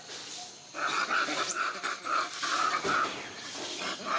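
Long-tailed macaques squabbling: a quick run of harsh, rapidly repeated calls starting about half a second in, with a brief high squeal in the middle, and a few more calls near the end.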